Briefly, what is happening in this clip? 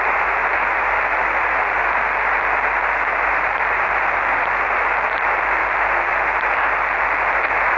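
CB radio receiver on the 11-metre band (27.555 MHz) hissing with open-channel static, a steady band-limited noise with scattered faint clicks.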